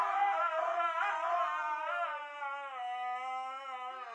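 Two huskies howling together in long, wavering tones whose pitch slowly glides up and down, the two voices overlapping.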